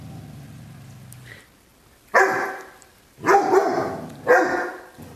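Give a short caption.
Great Dane puppy barking fearfully at a feather cat toy: four sharp barks.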